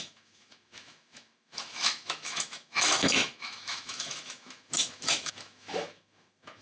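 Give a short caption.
Bicycle chain clinking and rattling in irregular bursts of metallic clicks as it is handled and fed onto the drivetrain during installation.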